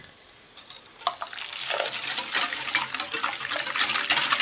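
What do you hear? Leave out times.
Wire whisk beating a thin, milky matcha custard base in a glass bowl, the wires splashing through the liquid and clicking against the glass.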